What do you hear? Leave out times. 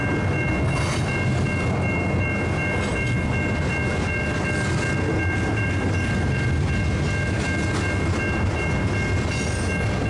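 Double-stack container well cars rolling past, a steady rumble of steel wheels on rail with occasional sharp clicks. Over it, the level-crossing warning bell keeps up a steady high ringing.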